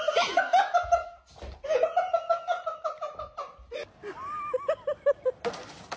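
A person laughing hard in several runs of quick, high-pitched ha-ha bursts. A loud rush of noise follows near the end.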